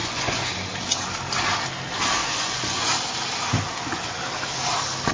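Wooden spatula stirring raw chicken pieces into thick spice paste in a stainless steel pot, in irregular scraping strokes with a couple of sharp knocks, while the paste sizzles in its oil over the heat.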